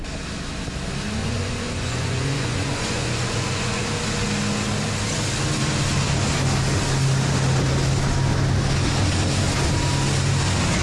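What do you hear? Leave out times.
Boat engine speeding up.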